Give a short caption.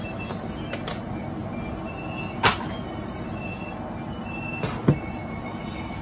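Handling noise from a tablet and its cases: a couple of light clicks.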